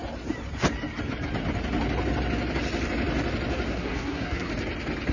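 Engine of a small utility vehicle running steadily as it drives slowly past the pens, with one sharp click about half a second in.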